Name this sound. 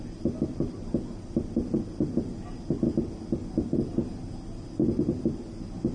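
fireworks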